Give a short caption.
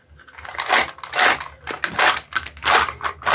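Plastic toy fruits and vegetables clacking, tapping and knocking together as they are handled and tipped out of a plastic basket: a long run of sharp clicks with short pauses.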